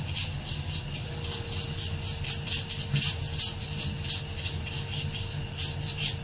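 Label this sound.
paintbrush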